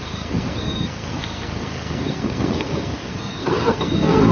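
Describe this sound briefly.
Off-road 4x4's engine running at low revs as it crawls through a gully.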